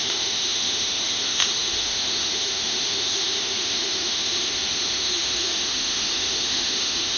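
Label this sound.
TIG welder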